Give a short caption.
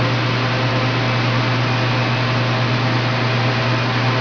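Refrigeration equipment in a produce cold-storage room giving a steady, loud low hum with an even fan-like hiss over it, unchanging throughout.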